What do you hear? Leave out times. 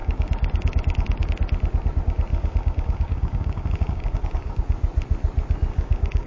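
Royal Enfield Bullet 500 EFI's single-cylinder engine running with an even, rapid beat: idling in traffic and pulling away.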